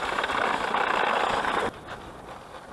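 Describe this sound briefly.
Dog sled moving over a packed snow trail: steady runner hiss and rumble with wind on the microphone.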